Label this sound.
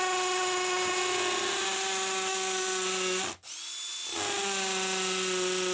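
power drill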